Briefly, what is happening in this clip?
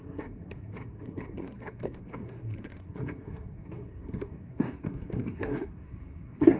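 Hands fitting a plastic cable gland and power cord into a hole in a metal ammo can and tightening it from inside.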